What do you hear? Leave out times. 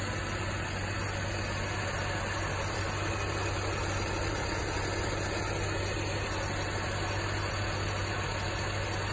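A 1974 Chevrolet pickup's straight-six engine idling steadily, an even low hum.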